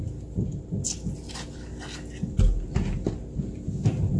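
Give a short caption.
Metal spoon scooping and scraping ripe avocado flesh from its skin, with soft knocks and thuds as the flesh drops into a plastic blender cup.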